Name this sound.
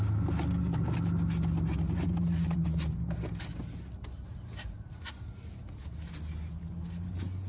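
vehicle engine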